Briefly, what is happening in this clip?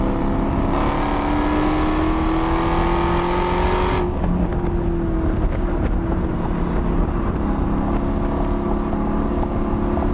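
Supercharged 6.2-litre HEMI V8 of a six-speed manual Dodge Hellcat, heard from inside the car on track.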